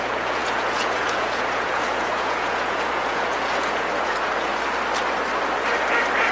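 Mallard quacking: a quick run of about six quacks near the end, over a steady rushing background noise.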